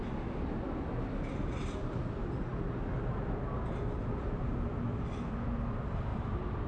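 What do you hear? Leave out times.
Steady low rumble of vehicle engines, with a few faint light clicks over it.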